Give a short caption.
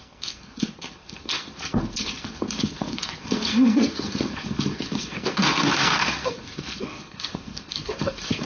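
Five-week-old Tamaskan puppies scampering and play-fighting on a wooden floor: many claw clicks and scuffles.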